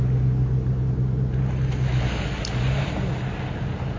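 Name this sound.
boat engine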